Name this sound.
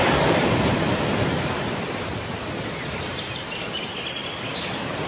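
wind and sea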